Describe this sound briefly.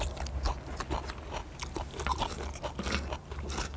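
People eating: chewing and biting, with many small clicks and scrapes of utensils on the cast-iron pot-lid grill, over a steady low hum.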